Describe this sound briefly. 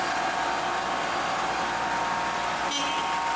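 Truck-mounted hydraulic crane's engine and pump running steadily with a droning whine, while steel barriers are lifted with a hydraulic grab.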